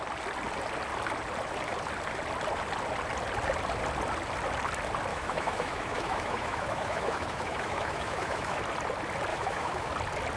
建農里, Taitung City - Streams
Streams, The weather is very hot
Zoom H2n MS +XY
Taitung County, Taiwan, 4 September 2014